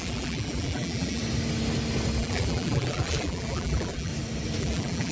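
Vehicle driving down a dirt road: a steady engine hum over low rumble and wind noise.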